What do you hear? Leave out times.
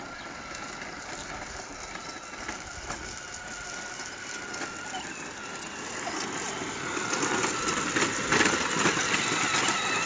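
Children's battery-powered ride-on quad bike running, its electric motor giving a steady whine that grows louder as it comes close.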